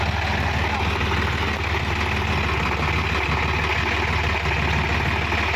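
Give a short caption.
Sonalika DI-50 RX tractor's diesel engine idling steadily.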